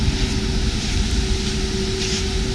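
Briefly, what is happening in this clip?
Steady low rumble and constant hum of jet aircraft engines from the nearby airport.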